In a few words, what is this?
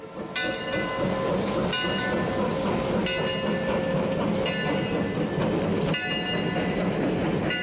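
steam train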